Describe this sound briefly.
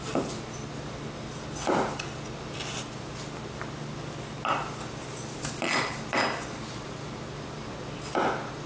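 A small broad-axe-shaped metal cleaver chopping vegetables on a wooden cutting board, each stroke a sharp knock of the blade on the wood.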